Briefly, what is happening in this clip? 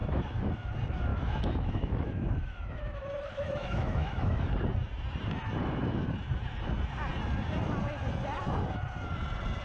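Sur-Ron Light Bee X electric dirt bike being ridden over grass: a heavy, rough rumble of wind on the microphone and the ride, with the electric motor's whine rising and falling in pitch as the speed changes.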